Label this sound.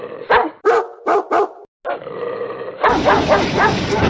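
dog, train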